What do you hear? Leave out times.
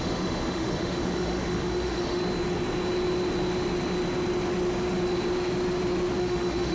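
Offshore drilling rig floor machinery running loudly: a steady mechanical drone with a low held hum, starting suddenly.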